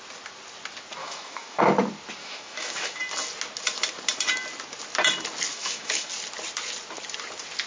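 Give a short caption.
Hands rubbing a wet marinade over the skin of a raw goose on a metal tray, with small wet smearing and squelching crackles.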